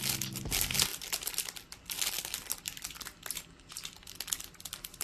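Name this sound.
plastic wrapper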